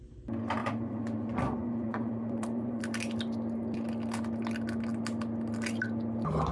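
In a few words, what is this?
water tap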